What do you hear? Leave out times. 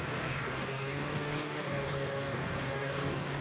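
Vintage two-stroke snowmobile engines running at speed, their pitch rising and falling as the throttle changes and sleds pass.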